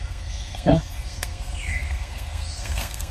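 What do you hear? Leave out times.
Forest ambience.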